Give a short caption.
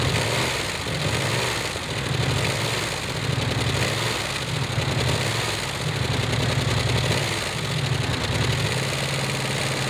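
Ford 4.6-litre single-overhead-cam V8 with a Decuir desmodromic springless valvetrain running steadily on a stand, its valve covers off and the cams and rockers exposed.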